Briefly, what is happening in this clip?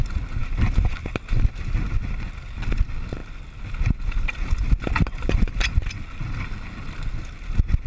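Mountain bike descending a dirt singletrack at speed: wind buffeting the microphone with a low rumble, over the noise of the tyres on dirt and the bike rattling. Sharp knocks from bumps come now and then.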